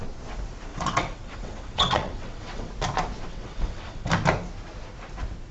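Four short rattling knocks about a second apart, from the board and projection-screen fittings at the front of a classroom being handled.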